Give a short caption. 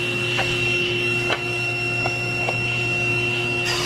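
SawStop cabinet table saw running with a steady hum and whine while a narrow hardwood strip is ripped, pushed through the blade with a push block.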